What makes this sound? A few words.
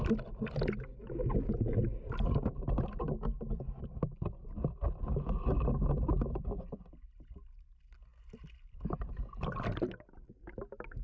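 water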